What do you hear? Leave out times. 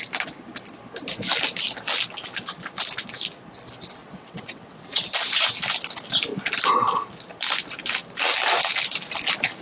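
Gold foil trading-card pack wrapper being crinkled and torn open by hand: irregular crackling crinkles.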